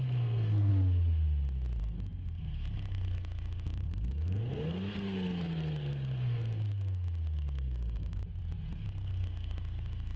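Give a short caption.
Scion FR-S/Toyota GT86's 2.0-litre flat-four boxer engine through a GReddy Evo3 exhaust.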